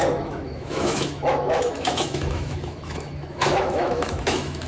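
Cardboard shipping box being cut and torn open with a box cutter, the cardboard tearing in several short bursts, while a dog barks now and then.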